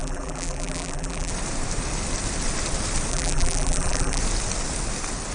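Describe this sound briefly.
Wind and propeller-wash noise buffeting the microphone of a flying quadcopter's camera.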